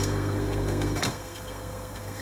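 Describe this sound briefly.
Two sharp clicks from the plastic back latch and film door of a Canon EOS 630 film camera being opened.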